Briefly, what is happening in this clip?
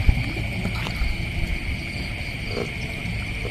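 Night chorus of crickets: a steady high trill, with a few soft low pulses underneath.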